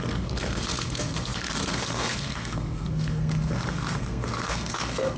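Thin plastic acetate sheet crinkling and crackling in irregular bursts as it is handled around a large rolled cake, a few louder crackles about four and a half seconds in.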